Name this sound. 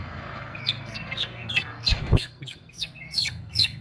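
baby animal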